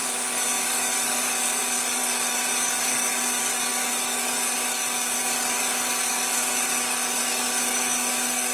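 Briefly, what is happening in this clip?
Homemade CNC router's spindle motor running steadily as its bit cuts through fibreglass sheet: a constant, unchanging whine with no pauses.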